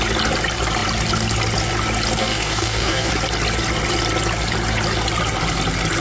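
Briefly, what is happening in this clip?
Water trickling and splashing down a small, partly frozen stream: a steady rush with many small, quick splashes and drips.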